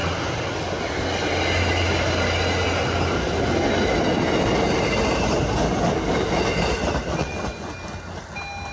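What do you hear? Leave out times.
Diesel commuter-rail locomotive passing close by, its engine rumbling low.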